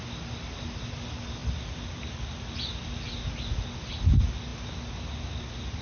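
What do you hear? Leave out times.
Steady high-pitched trilling of insects.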